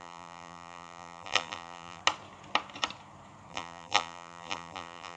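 Screwdriver turning a screw into the plastic housing of a TP-Link CPE220 access point: a string of small, irregular clicks starting about one and a half seconds in.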